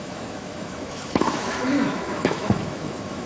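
Sharp knocks of a tennis ball on racket strings and court. There is one about one and a half seconds in, then two close together about a second later, as a point is played.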